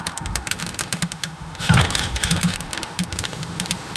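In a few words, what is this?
wood fire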